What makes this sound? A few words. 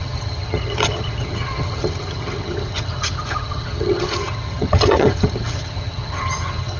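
scissors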